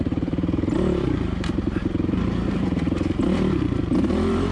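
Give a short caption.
Dirt bike engine running under constant throttle changes.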